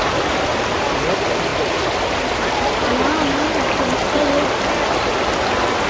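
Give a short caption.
Shallow mountain river running over a bed of stones: a steady rushing and babbling of water.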